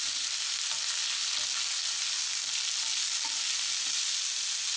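Diced potatoes frying in a little oil with onion, garlic and dried red chillies, a steady sizzle, with a few faint knocks as the pan is stirred.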